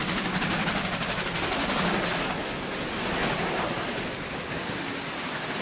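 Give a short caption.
Train hauled by two R-class steam locomotives running through a station at speed.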